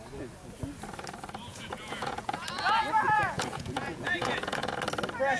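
Voices shouting across an open soccer field during play, several calls overlapping, loudest about halfway through and again near the end.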